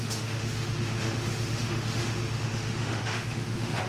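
A steady low hum under constant background noise, with a couple of brief soft rustles.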